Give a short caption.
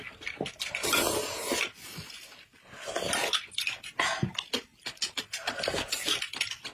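Close-up eating sounds: noodles being slurped and chewed, with wet mouth smacks and a few longer slurps among the irregular clicks.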